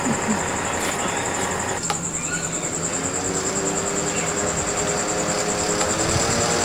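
Small fan motor of a portable mist air cooler running, with a high, pulsing whine. About a third of the way in the sound cuts to the fan after its speed modification, and its motor hum rises steadily in pitch and grows louder.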